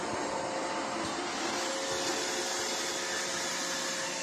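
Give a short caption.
Roomba 676 robot vacuum running: a steady whirring hiss of its vacuum motor and brushes with a few faint steady whining tones, broken by a few light knocks.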